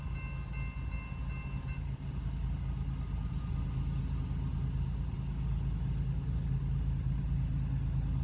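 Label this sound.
crossing bell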